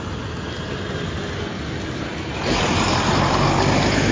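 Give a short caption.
Diesel locomotives running light engine pass close and draw away, their engine and wheel rumble slowly fading.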